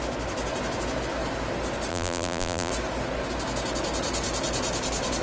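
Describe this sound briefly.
Felt-tip marker rubbing and scratching across paper in repeated colouring strokes, faint, with bursts of stroking that come and go.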